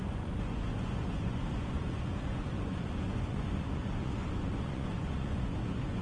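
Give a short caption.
Steady road and wind noise inside the cabin of a car driving at speed, with no distinct events.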